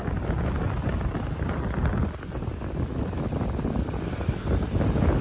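Small sea waves breaking and washing over a pebble beach, with wind blowing on the microphone.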